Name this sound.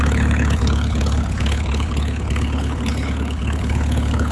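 tractor engine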